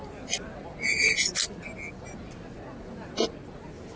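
A few short, sharp clicks during a pause in speech, the loudest about one and a half seconds in, with a brief faint rustle just before it.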